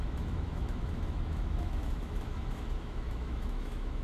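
2015 Nova Bus LFS city bus running on its Cummins ISL9 straight-six diesel: a steady low rumble.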